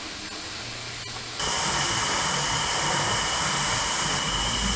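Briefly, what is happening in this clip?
Oxy-fuel torch flame hissing steadily.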